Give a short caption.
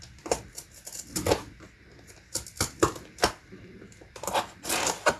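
A replacement laptop screen's shipping box and packaging being opened and unpacked by hand: irregular rustling, tearing and clicking of cardboard and plastic, with a few louder handling knocks.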